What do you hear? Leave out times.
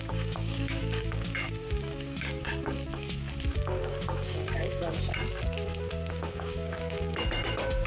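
Chopped onion and garlic sizzling as they sauté in oil in a non-stick wok, stirred now and then.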